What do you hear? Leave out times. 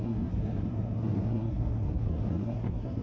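Race car engine heard from on board, running loud and steady at racing speed.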